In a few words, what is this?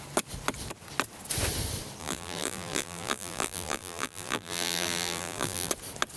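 axe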